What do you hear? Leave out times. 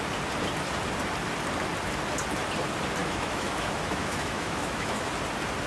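Steady rain falling: an even hiss with scattered sharp drop hits.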